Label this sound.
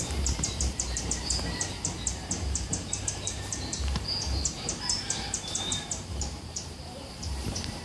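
insect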